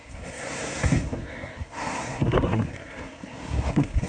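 A person blowing hard through a towel soaked in makeup remover, twice, each breath about a second long, frothing the wet cloth into foam.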